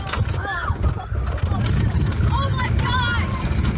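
A small steel roller coaster's train rolling along its track with a steady low rumble, and riders letting out short high-pitched yells twice.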